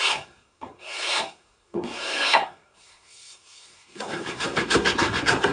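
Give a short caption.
Hand plane cutting shavings from the ash mallet handle stock, a continuous scraping rasp.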